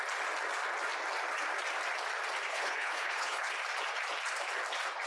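Audience applauding: dense, steady clapping that begins to taper off near the end.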